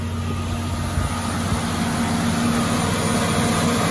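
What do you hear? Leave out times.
Sullair 750 cfm portable air compressor with its Caterpillar diesel running steadily.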